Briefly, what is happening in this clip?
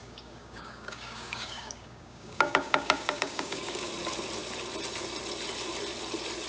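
Thick tomato stew with chicken broth simmering in a pot, bubbling steadily.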